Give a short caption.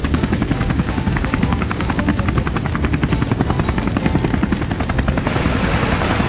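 Helicopter rotor sound, a fast steady chopping of the blades.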